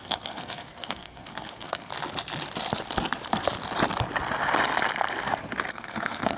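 Packaging being handled as speakers are unpacked from their box: crinkling and rustling with many small sharp clicks, busiest in the middle.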